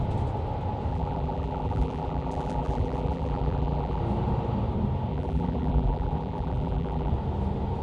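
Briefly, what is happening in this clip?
Interior of a Mercedes-Benz Citaro C2 LE bus under way, heard from the rear seats: its diesel engine and ZF Ecolife automatic gearbox run steadily over road noise.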